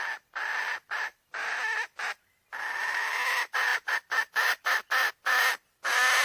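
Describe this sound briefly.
Hen's calling cluck.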